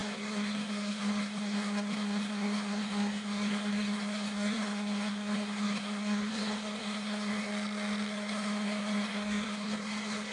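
Electric mouse (detail) sander running steadily while sanding a balsa wood dragster body: an even motor hum at a constant pitch with the hiss of the sanding pad on the wood.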